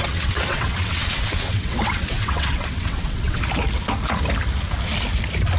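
Shallow water sloshing and splashing in short, irregular strokes, with a steady low rumble underneath.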